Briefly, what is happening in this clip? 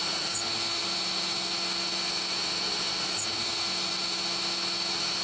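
Shapeoko 3 CNC router's spindle running steadily and faintly, a hum with a high steady whine, as its 1/16-inch carbide end mill drills stitch holes through leather and Kydex.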